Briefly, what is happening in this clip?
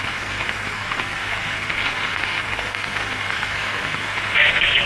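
Steady hiss and low hum of an old film soundtrack, broken by a few sharp clicks.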